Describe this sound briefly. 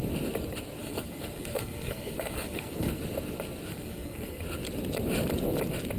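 Footsteps of a player on foot.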